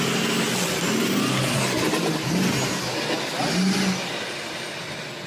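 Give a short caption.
Off-road 4x4 pickup engine revving up and down hard under load on a steep dirt climb, with its tyres spinning and flinging dirt.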